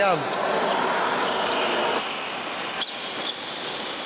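A short shouted call, then badminton rally sounds in a large hall, ending in two sharp racket strikes on the shuttlecock about half a second apart, some three seconds in.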